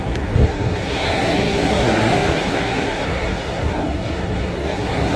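Sea surf washing onto a sandy beach in a steady wash that swells about a second in and again near the end, with wind buffeting the microphone.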